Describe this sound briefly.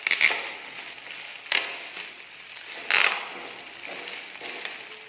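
Metallic foil gift-wrap film crinkling and rustling as it is gathered and scrunched around a mug, with several sharper crackles.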